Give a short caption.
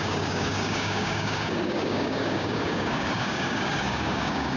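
Heavy diesel lorries driving round a roundabout one after another, a loud steady engine and road noise. The sound changes abruptly a few times as one truck gives way to the next.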